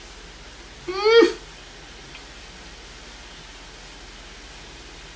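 A single short high-pitched vocal sound about a second in, rising then falling in pitch. Otherwise near silence.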